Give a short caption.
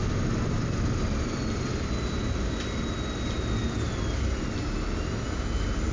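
An airport apron bus drives across the tarmac, heard from inside the cabin at the front: a steady low rumble of engine and tyres, with thin high whines that slowly rise and fall.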